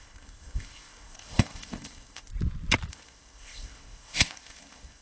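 Four loud, sharp blows, about one and a half seconds apart, with fainter knocks between them.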